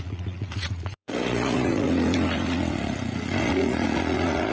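Footsteps on a dirt road for about a second, then, after a sudden break, a motorcycle engine running and revving, growing louder near the end.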